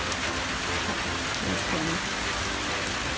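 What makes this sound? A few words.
rain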